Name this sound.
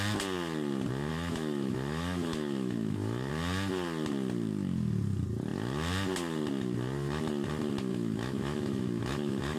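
motorcycle exhaust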